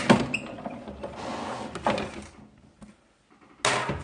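Press Boss hand-cranked die-cutting and embossing machine being turned, cutting plates and a thin metal die with 300 gsm cardstock rolling through the rollers: two clicks, then a grinding rumble for about two seconds that stops. A short scrape follows near the end.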